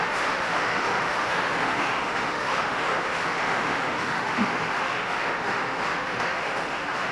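A congregation applauding steadily, easing off slightly near the end.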